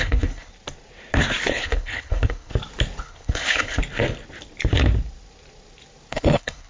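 A run of sharp clicks and knocks from a metal spoon and a plastic bowl being handled, with a heavier thump about five seconds in, after which the clatter stops.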